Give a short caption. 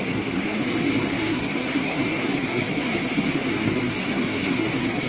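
Automatic tunnel car wash heard from inside the car: a steady rumble and hiss of the wash machinery and water as cloth curtain strips sweep over the car.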